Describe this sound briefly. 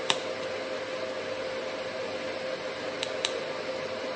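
TIG welding on mild steel: the quiet arc tack-welding a steel fitting, heard as a steady hiss over a constant hum, with a few short sharp ticks.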